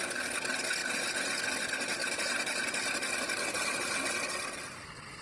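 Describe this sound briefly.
A model plane's onboard scale sound system playing a simulated radial engine start-up and idle through its speaker, a loud, raspy, rough-running sound.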